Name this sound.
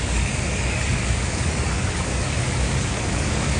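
car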